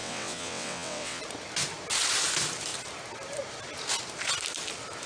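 Dry leaves crackling and rustling as they are stoked with a stick into a leaf-fired clay furnace: scattered sharp crackles, with a louder rush of rustling noise about halfway through.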